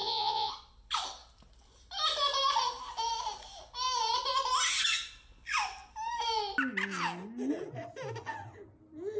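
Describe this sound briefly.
A baby laughing.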